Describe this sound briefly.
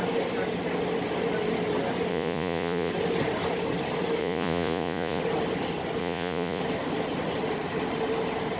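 Cabin noise of a moving Ikarus 260 city bus.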